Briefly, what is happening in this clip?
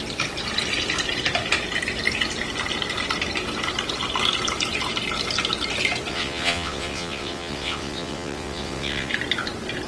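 Chicken broth being poured from a heavy pot through a fine mesh strainer into a stainless steel pot.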